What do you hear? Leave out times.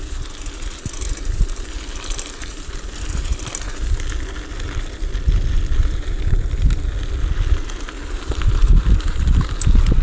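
Wind buffeting the microphone of a mountain bike's action camera on a fast downhill run, over the rumble and rattle of the bike on the road surface.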